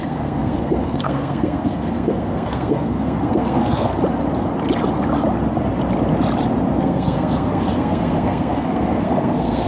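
Small water sounds, lapping and gurgling around an inflatable kayak, over a steady low rumble of wind, with a few light ticks in the first four seconds.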